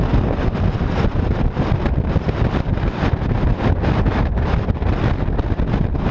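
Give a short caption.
Strong wind buffeting the camera's microphone: a loud, continuous low rumble that flutters unevenly as the gusts hit.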